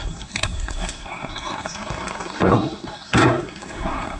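Two short, loud thumps about two-thirds of a second apart, a little past halfway, over faint water and boat noise.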